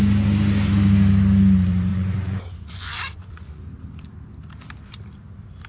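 A steady low mechanical hum, like a nearby motor or engine running, cuts off suddenly about two seconds in. About half a second later comes a short rasp of a plastic zip tie being pulled tight through its ratchet, followed by a few faint clicks.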